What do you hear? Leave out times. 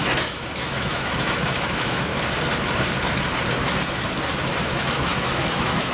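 Antique flat-belt-driven lathe running, a large disc spinning in its four-jaw chuck.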